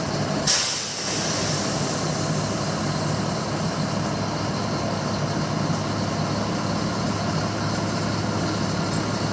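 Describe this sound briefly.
Diesel engine of a 140-tonne rail-mounted breakdown crane running steadily as the crane slews round.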